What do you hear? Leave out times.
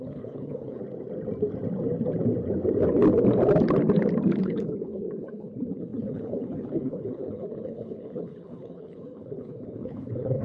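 Scuba diver's regulator breathing heard underwater through an action camera's waterproof housing: a muffled, steady rumble that swells in slow cycles.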